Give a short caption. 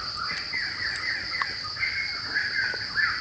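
Outdoor forest ambience: a steady high insect buzz with bouts of rapid, repeated chattering animal calls, and a few faint clicks.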